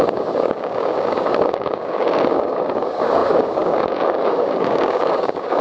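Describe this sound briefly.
Steady rushing noise of skiing downhill: air rushing over the microphone and skis sliding on packed snow, rising and falling a little with the turns.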